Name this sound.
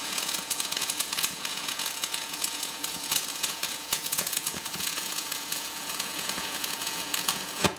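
welding arc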